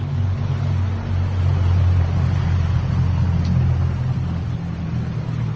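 Fishing boat's engine running steadily under way, a low hum, with the rush of wind and churning wake water over it.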